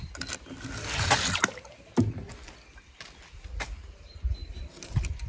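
Die-cast toy car handled and run over a glitter-covered ramp: a short gritty rush about a second in, scattered light clicks, and low rumbles.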